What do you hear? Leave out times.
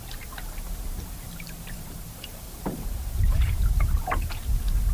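Canoe being paddled on a lake: repeated paddle strokes dipping and splashing in the water over a steady low rumble.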